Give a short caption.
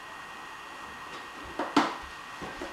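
Cardboard box scuffing and knocking across a wooden floor as an animal hidden underneath pushes it along.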